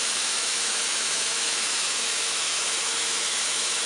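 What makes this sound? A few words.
belt grinder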